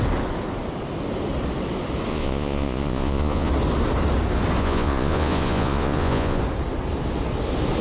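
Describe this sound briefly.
Ocean surf breaking and washing on the shore, swelling and easing, with wind buffeting the microphone.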